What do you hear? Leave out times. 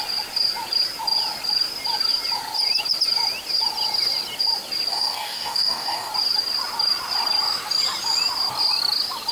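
Bushveld ambience: a steady high insect trill.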